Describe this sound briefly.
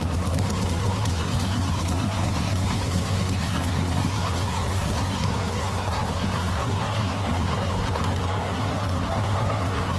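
Harley-Davidson Sportster Ironhead XLCH's air-cooled V-twin idling steadily at about 1,000 rpm.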